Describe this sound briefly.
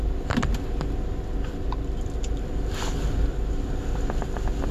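Steady low rumble of a vehicle interior, with a few light clicks and brief rustles of handling scattered through it.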